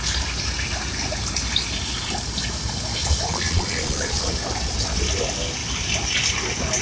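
Koi pond water at the surface: faint trickling with small scattered splashes and drips as a crowd of koi jostle and gulp at the surface.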